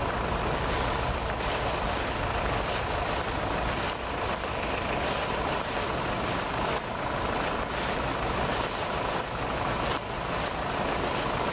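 A steady engine rumble, like an engine idling, with a faint steady hum running through it.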